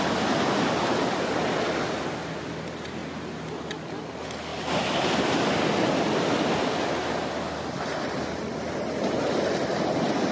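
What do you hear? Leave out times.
Surf breaking on a sandy beach.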